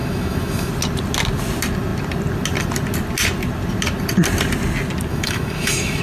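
Handling noise: scattered soft clicks and taps as the recording phone and toys are moved about on a blanket, over a low steady hum. The sharpest click comes about three seconds in.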